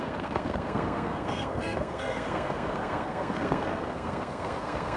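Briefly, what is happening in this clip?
Steady noise of a slow line of cars and pickup trucks driving past on a wet road, with wind buffeting the microphone.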